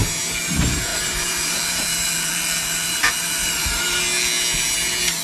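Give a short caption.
Dremel rotary tool running at high speed, its bit held to the back of a plastic model car body to melt a hole through.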